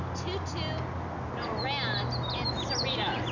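Small songbirds chirping and twittering in many short, quickly rising and falling notes, more of them in the second half, over a steady low hum.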